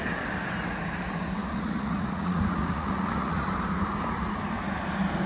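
A distant engine drones steadily with a low, even hum and a fainter higher tone that drifts slowly.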